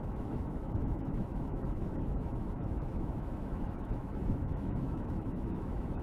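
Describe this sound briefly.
Steady road and engine noise of a car cruising on a highway, heard from inside the cabin through a dash cam's microphone.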